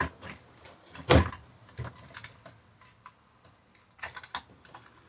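Scattered clicks and knocks of hands handling a plastic ceiling light fixture and its wired electrical box, with one louder knock about a second in.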